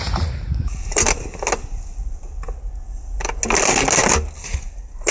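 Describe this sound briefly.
Metallic clicking and rattling from a shotgun's action being worked.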